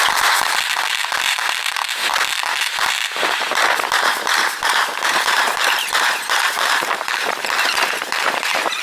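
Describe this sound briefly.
Fireworks display.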